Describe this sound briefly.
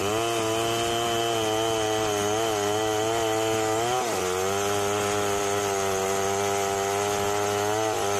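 Large petrol chainsaw with a long bar cutting into a big mahogany trunk at full throttle, its engine note dipping and recovering again and again as the chain bogs in the wood.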